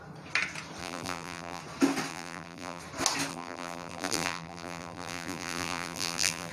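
Eggs being cracked with the edge of a kitchen knife over a glass bowl: a handful of short sharp taps and clicks of blade and shell, spaced a second or so apart, as the shell is broken and pulled open.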